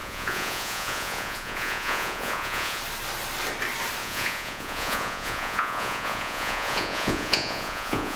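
Rubber-gloved hands squeezing a cloth in a jug of warm soapy water, then wiping a washbasin and scrubbing around its faucet: uneven rubbing and wiping with a few light clicks.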